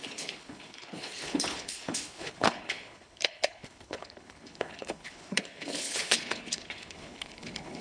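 A hard-shell wheeled suitcase rolls over a concrete floor. The rolling gives way in the middle to a run of sharp, irregular knocks and clicks, then starts again near the end.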